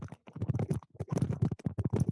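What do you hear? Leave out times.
Handling noise close to the microphone while it is being adjusted: short scrapes and knocks with silences between them.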